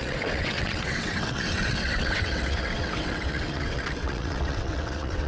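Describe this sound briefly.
Small electric gear motor of a homemade RC chassis running as its rubber tyres roll over concrete, with scattered small clicks.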